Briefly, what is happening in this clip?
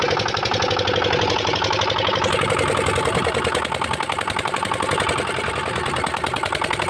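A wooden motorboat's engine running steadily with a rapid, even knocking beat.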